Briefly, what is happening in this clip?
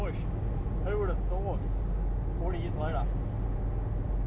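Steady engine and tyre drone inside the cab of a V8 Land Cruiser running on a gravel road. Indistinct voices from recorded dialogue playing in the cab sound over it on and off.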